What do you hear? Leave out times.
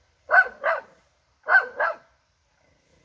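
Young Jagdterrier barking at a wild boar in a training pen: short, sharp barks in rapid bursts of two to four, over and over.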